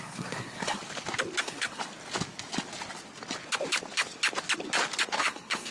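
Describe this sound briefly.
Hoofbeats of a paint horse trotting over muddy, partly snowy ground.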